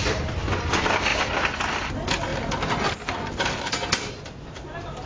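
Indistinct background voices with handling clatter and clicks, and three short high chirps in the second half.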